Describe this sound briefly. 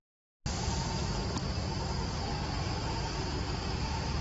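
Steady high-pitched insect drone with a low rumble underneath.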